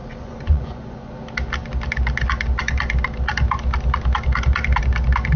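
Computer keyboard keys tapped in a rapid run of short clicks, about six to eight a second, beginning about a second in. A single dull thump comes just under half a second in.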